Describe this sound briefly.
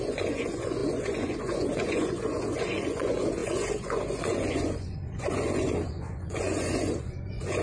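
Cow being milked by hand.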